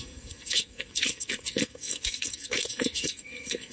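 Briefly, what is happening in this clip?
Small fish being tossed with masala powder in an aluminium bowl.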